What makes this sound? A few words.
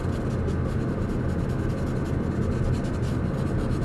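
charcoal drawing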